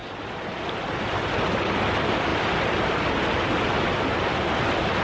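River water rushing over rocks in shallow rapids, a steady loud rush that dips briefly just after the start and then holds even.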